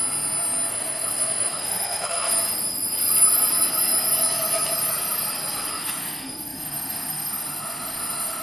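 Polyurethane coating machine running under test: a steady mechanical whine from its motors, dipping briefly about every three and a half seconds.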